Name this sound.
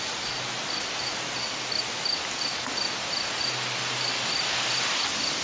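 cricket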